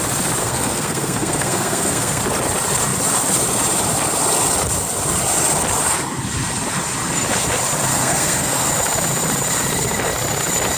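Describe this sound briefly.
Mil Mi-8 helicopter landing close by: loud, steady main-rotor beat with a high whine from its twin turboshaft engines.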